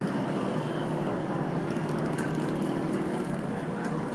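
Steady street noise of road traffic, with a few faint clicks.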